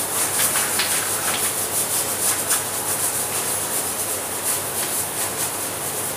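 Marker writing being wiped off a plastic-covered chart sheet used as a whiteboard: a series of quick rubbing strokes across the sheet, busiest in the first few seconds.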